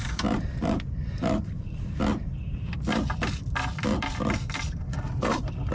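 Catfish thrashing on a boat's carpeted deck as it is grabbed: a series of short slaps and scuffs over a steady low rumble.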